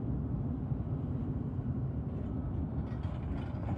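Steady low rumble of an approaching Amtrak train, believed to be an Acela Express trainset.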